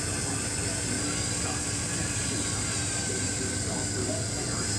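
LEGO Power Functions electric motors whirring steadily through plastic Technic gears as the crane's boom and hook are worked, with a steady high hiss. The superstructure motors run slowly on weak batteries.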